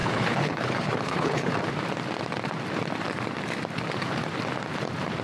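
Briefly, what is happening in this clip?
Heavy rain falling steadily.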